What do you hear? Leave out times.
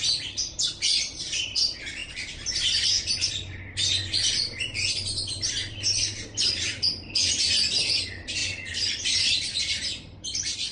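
Lovebird ngekek.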